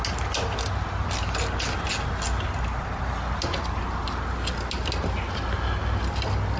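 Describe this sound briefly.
Scattered, irregular light metallic clicks and taps of a hand-held socket and tools working a bolt in a truck's front suspension, over a steady low hum.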